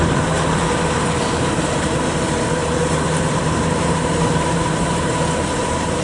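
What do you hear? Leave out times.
Kubota DC105X combine harvester's diesel engine running steadily under load as it harvests rice, with the drone of its threshing and cutting machinery.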